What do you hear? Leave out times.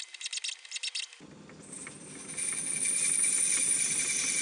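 Fast run of light metallic clicks and rattles from a Myford ML7 lathe whose chuck is turned by hand while an M4 tap is fed into a brass piston.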